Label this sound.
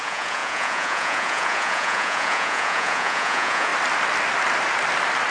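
applause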